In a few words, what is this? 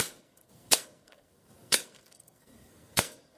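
air gun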